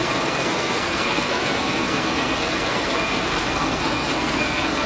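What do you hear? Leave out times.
Ship's engine room with Wärtsilä 8L50DF inline eight-cylinder dual-fuel generating engines running.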